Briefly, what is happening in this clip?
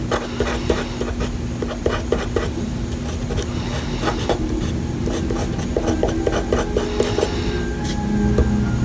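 Pencil scratching on paper in many short, quick strokes while sketching, faint, over a steady low hum.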